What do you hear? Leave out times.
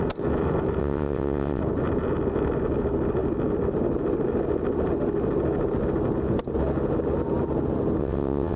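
Helicopter running, a steady loud drone of rotor and engine, broken by several brief dropouts.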